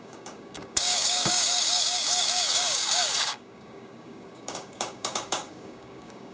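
Coleman FlashCell 2.4-volt cordless screwdriver motor running for about two and a half seconds as it drives a screw into a laptop's plastic bottom shell, with a wavering whine repeating about four times a second. It is followed by a few light clicks near the end.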